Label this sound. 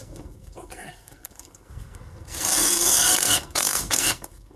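cordless drill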